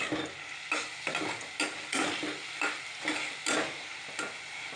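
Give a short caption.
Chopped onion, capsicum and green peas sizzling in oil in a stainless steel kadai.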